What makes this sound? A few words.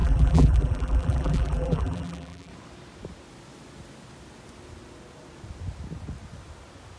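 wind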